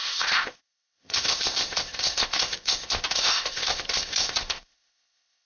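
Typewriter keys clacking in a quick, irregular run for about three and a half seconds, after a brief burst of noise at the very start.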